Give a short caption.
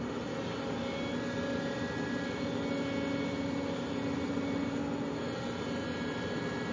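SANY SY365H crawler excavator's diesel engine running steadily under load while it digs and swings soil into a dump truck.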